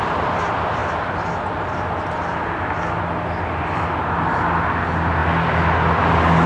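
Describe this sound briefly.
Norfolk Southern intermodal freight train approaching behind two GE diesel locomotives, an AC44C6M and an ET44AC, with the low drone of the engines swelling over the rumble of the train.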